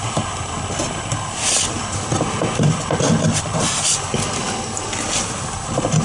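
Vinyl letter stickers being picked and peeled off a metal bar with a fingernail: faint scratchy rubs and small ticks, with a brief peeling rasp about one and a half seconds in.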